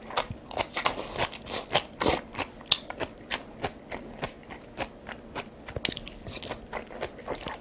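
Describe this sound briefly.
A person eating close to the microphone.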